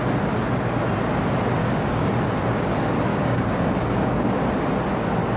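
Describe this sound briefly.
A ferry under way: a steady low engine hum beneath an even rushing noise that does not change.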